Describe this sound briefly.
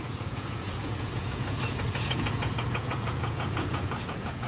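Earthmoving machinery's diesel engines running steadily at work.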